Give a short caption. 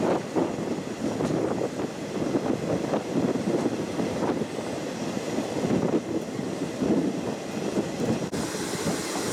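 Old Japanese-built passenger coach rolling on the rails, its wheels clattering rhythmically over rail joints.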